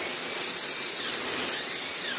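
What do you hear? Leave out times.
Hand-held electric bag-closing machine sewing the top of a jute sack shut.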